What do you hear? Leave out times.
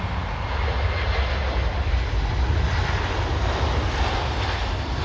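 Boeing C-17 Globemaster III on landing approach, its four Pratt & Whitney F117 turbofans running with a steady whine over a deep rumble.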